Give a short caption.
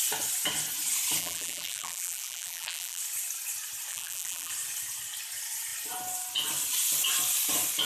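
Sliced shallots sizzling in hot oil in a metal wok, frying down until wilted, with a wooden spatula scraping and knocking against the pan as they are stirred.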